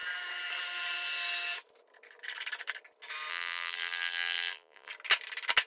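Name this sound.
cordless drill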